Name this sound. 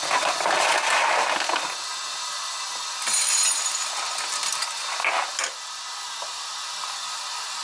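coffee grinder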